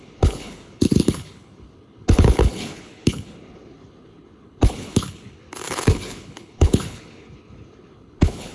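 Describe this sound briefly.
Aerial fireworks bursting overhead.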